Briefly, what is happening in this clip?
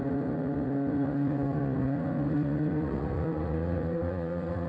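Engine and propeller of an Extra 300 RC aerobatic plane, heard through a camera mounted on the plane, running hard. The pitch dips and recovers early on, holds steady.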